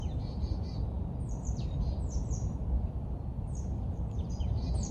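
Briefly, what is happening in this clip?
Wild birds calling.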